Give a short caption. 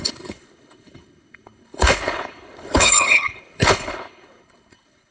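Four pistol shots.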